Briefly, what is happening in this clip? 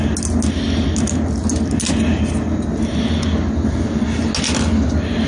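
Diagonal side cutters clicking and snapping the plastic housings of RJ-45 jacks apart, with small parts clicking together: irregular sharp clicks over a steady low hum.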